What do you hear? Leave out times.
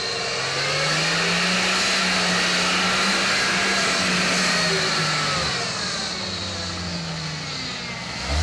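Off-road 4x4 truck engine revving up and down again and again as it works through a muddy rut, with a brief clatter late on.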